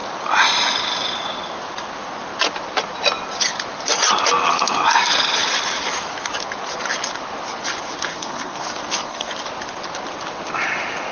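Metal camp cookware being handled: a run of sharp clinks and knocks, a crinkly rustle of a coffee packet around the middle, then a spoon clinking lightly in a metal mug as coffee is stirred.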